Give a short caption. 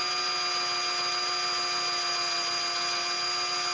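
A few light clicks on a workbench.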